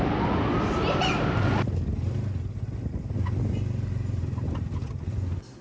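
Street traffic noise with a tone that dips and then rises in pitch. It is followed by the steady low drone of a motorcycle-and-sidecar tricycle's engine as it rides, which cuts off sharply about five seconds in.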